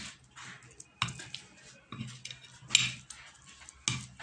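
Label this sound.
spoon stirring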